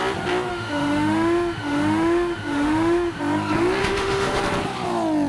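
Nissan 350Z engine revving high during a burnout, the revs bobbing up and down as the rear tyres spin and screech. Near the end the revs fall away as the car rolls forward.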